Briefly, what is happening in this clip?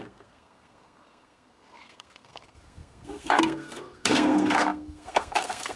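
Irregular clatter of scrap appliance parts being handled and dismantled by hand: plastic housings and metal pieces knocking together, with a few clinks.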